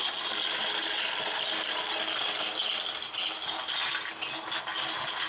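A pack of Disney Pixar Cars Micro Drifters, tiny toy cars that roll on a ball bearing, clattering together as they run down a plastic gravity race track and are steered round its outside lane by the bumper. A steady, dense rattle of many small clicks.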